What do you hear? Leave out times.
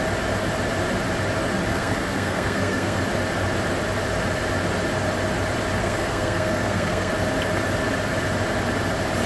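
Steady background hum and hiss with two faint, thin whining tones.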